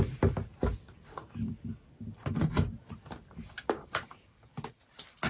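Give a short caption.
Hands unwrapping and opening a cardboard product box: scattered taps and scratches on the packaging.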